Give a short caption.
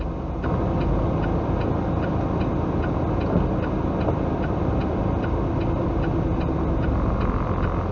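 Truck cab interior: the diesel engine running steadily with road noise as the truck creeps along in slow traffic, with a light regular ticking.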